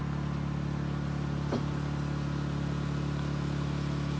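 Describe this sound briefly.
An engine running steadily, a low, even hum that does not change in pitch.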